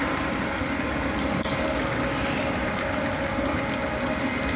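Lab two-roll mill running with polypropylene pellets in the nip of its heated rollers: a faint steady mechanical hum with a few sharp ticks, coming in two close pairs.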